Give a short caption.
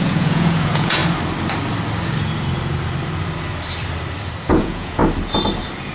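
A door and handheld camera being moved, giving clicks and knocks over a steady low hum.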